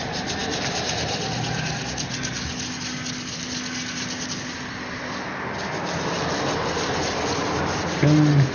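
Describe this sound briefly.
Alcohol-dampened tissue paper rubbing and scrubbing across a laptop CPU die, wiping off old thermal paste in a continuous rasping friction sound.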